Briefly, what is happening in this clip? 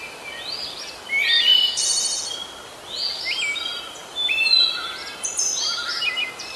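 Several songbirds singing and chirping continually in a dense chorus of quick, high calls, over a steady background hiss.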